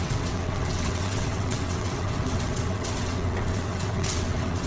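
A steady low hum, like a motor or electrical hum, runs throughout. Faint light scrapes and clinks of a ladle in a metal cooking pot sound over it as sauce is ladled out.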